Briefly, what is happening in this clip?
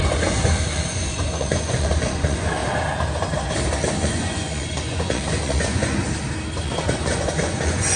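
Freight train of covered hopper cars rolling past, the steel wheels clicking steadily over the rail joints.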